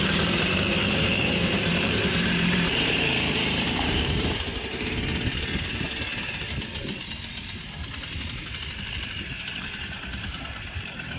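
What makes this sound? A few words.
quad engine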